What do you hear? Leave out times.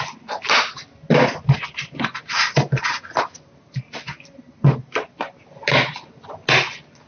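Scattered sharp clicks and knocks of a metal hockey card tin being opened and handled.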